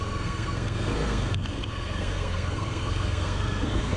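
Off-road motorbike engine running steadily as the bike rides down a dirt track, with a single sharp knock about one and a half seconds in.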